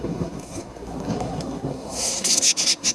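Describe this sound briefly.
Trolleybus running in the street: a low rumble with a faint steady whine.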